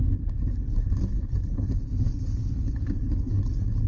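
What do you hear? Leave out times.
Steady low rumble of a cyclocross bike being ridden over rough dirt and grass: wind buffeting the camera microphone, with the tyres and bike rattling over bumps.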